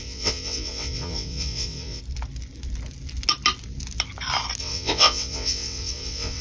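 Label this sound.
frying food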